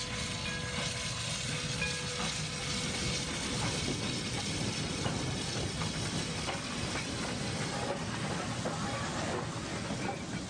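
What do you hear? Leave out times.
Santa Fe #3415, a Baldwin 4-6-2 Pacific steam locomotive, passing close by.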